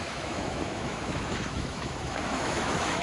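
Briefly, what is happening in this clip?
Ocean waves breaking and surf washing through the shallows around wading legs, a steady rush, with wind rumbling on the microphone.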